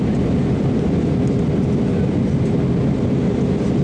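Steady cabin noise of an Airbus A320 in flight on approach, heard inside the cabin: a low rush of engine and airflow noise with a steady hum.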